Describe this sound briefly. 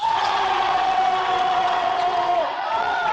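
A basketball being dribbled on a gym's wooden floor during a game, with sneakers squeaking on the court and players' voices in the hall.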